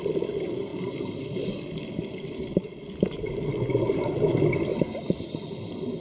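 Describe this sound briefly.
Scuba diver's regulator heard underwater.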